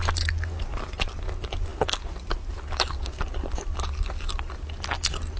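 Close-miked crisp crackling of a flaky egg-yolk pastry being pulled apart and bitten, with chewing: many small sharp crackles throughout.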